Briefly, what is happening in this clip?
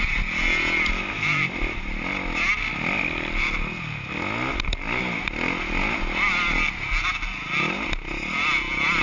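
Motocross dirt bike's engine revving hard and backing off as it is raced around the track, its pitch climbing and dropping again and again, with wind rushing over the helmet camera's microphone.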